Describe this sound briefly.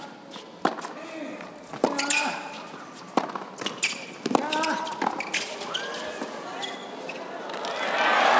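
Tennis rally on an indoor hard court.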